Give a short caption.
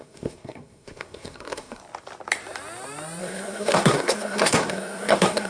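Clicks and knocks of hard plastic as a clear Nerf blaster is handled.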